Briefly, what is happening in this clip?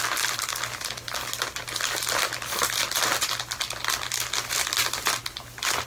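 Plastic bag packaging crinkling and rustling in irregular bursts as hands work it open.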